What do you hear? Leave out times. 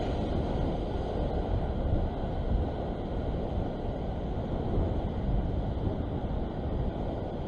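Wind buffeting the microphone over the steady wash of ocean waves breaking against a rock ledge, swelling and easing with each set.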